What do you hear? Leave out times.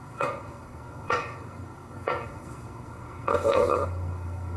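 Kitchen knife slicing oyster mushrooms on a wooden cutting board.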